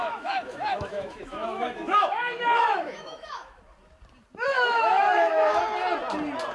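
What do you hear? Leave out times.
Voices calling and talking around an outdoor football pitch, unclear as words.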